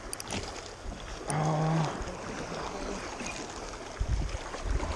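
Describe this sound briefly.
River water sloshing and splashing in the shallows as a hooked chinook salmon is brought in and a man wades in with a landing net.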